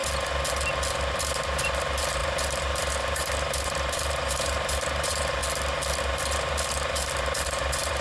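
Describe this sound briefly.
Old film projector running: a rapid, even mechanical clatter over a steady hum.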